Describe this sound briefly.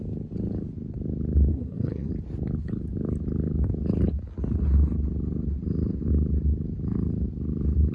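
Scottish Fold cat purring steadily, a low rhythmic rumble that carries on throughout.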